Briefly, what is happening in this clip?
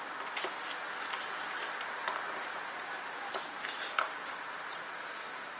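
Small screwdriver turning a string-guide screw down into a guitar headstock: a few faint, irregular clicks and ticks of metal on metal, over a steady low hiss.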